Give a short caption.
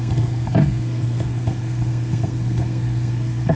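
A few sharp computer mouse clicks, about four, spaced irregularly over a steady low hum.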